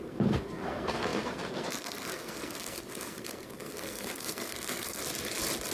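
A soft thump about half a second in, then plastic packaging crinkling and rustling as a skein of yarn is handled and put back in its bag.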